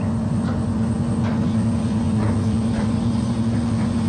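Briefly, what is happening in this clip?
John Deere 470G excavator's diesel engine running steadily as the machine works, with irregular sharp clanks of the steel bucket knocking against broken concrete and rubble.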